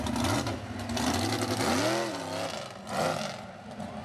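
Mega truck engine revving hard, rising and falling in pitch about two seconds in and again shortly after, over a steady rushing noise.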